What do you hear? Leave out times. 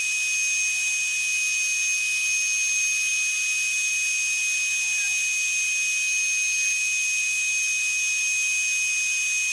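Small metal lathe running with a steady high-pitched whine while its cutting tool turns down a wooden dowel, with a hiss from the cut.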